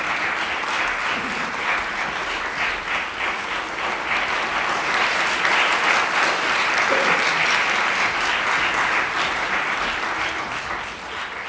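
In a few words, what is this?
applause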